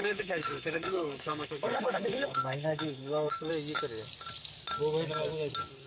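Sharp knocks of vegetables being cut against a boti blade and a pestle pounding in a mortar, a few irregular strikes a second, under a continuous wavering, voice-like pitched sound.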